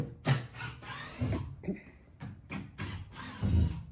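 Irregular handling noise: about a dozen short knocks, bumps and rustles in quick, uneven succession, some with a dull thud.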